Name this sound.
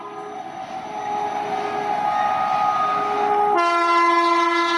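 train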